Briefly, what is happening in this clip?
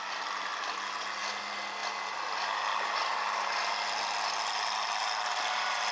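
Farmall 460 tractor in a pulling run, its engine working under load with a steady mechanical gear clatter.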